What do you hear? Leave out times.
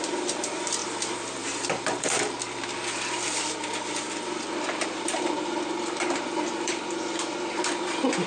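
Dog eating from a stainless-steel bowl: scattered small crunches and clinks.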